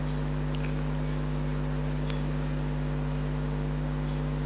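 A steady low mechanical hum over a faint even hiss, with a few faint light clicks.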